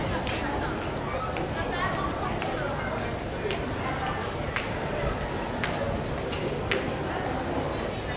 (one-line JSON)
{"title": "neoscenes: Paddys IGA checkout counter", "latitude": "-33.88", "longitude": "151.20", "altitude": "7", "timezone": "Australia/NSW"}